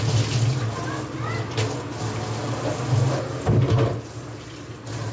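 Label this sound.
sink tap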